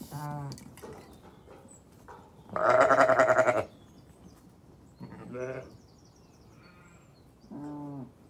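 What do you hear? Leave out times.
Zwartbles sheep bleating repeatedly.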